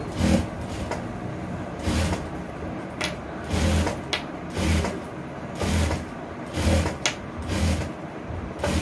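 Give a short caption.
Electric sewing machine stitching in short runs.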